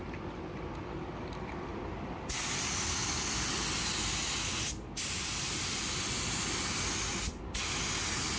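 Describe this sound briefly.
Compressed-air paint spray gun spraying a pearl coat.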